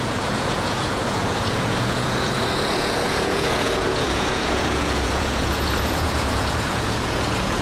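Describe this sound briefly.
Steady city road traffic noise.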